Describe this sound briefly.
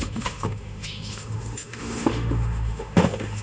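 Clicks and knocks of a heavy new car battery being handled by hand, its plastic case bumping and scraping against the van's battery compartment and sill.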